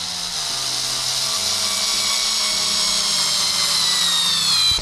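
Cordless drill-driver driving a wood screw into a wooden board: a steady motor whine that falls slowly in pitch, dips further and stops about five seconds in.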